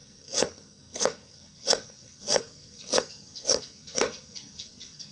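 Kitchen knife chopping a carrot into small dice: eight firm, evenly spaced strokes, each about two-thirds of a second apart, then a few faint lighter taps near the end.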